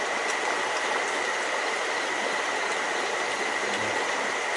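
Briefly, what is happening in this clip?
Stream water rushing steadily: an even hiss with no break, with a steady high-pitched tone running through it.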